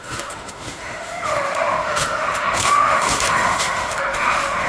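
A pack of beagles baying together on the trail of a wild boar, getting louder about one and a half seconds in. Leaves and twigs crackle underfoot.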